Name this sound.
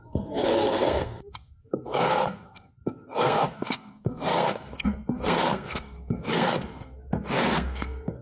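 kinetic sand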